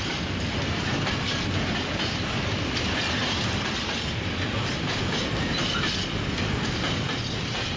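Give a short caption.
Long freight train of open-top high-sided wagons rolling past close by: steady loud rumble of steel wheels on the rails with a continuous clickety-clack.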